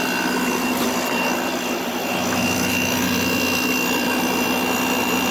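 Kool King window air conditioner running out of its case, with the compressor on: a steady hum from the compressor and a whir from the fan, growing a little louder about halfway through.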